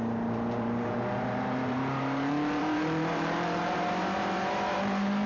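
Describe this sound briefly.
Turbocharged four-cylinder engine of a SAAB 900 race car heard from inside the cabin under racing load.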